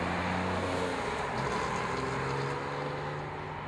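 A Porsche 911 Carrera 4's 3.6-litre flat-six with dual exhaust, accelerating past on the road. Its note rises, drops briefly about one and a half seconds in, then rises again.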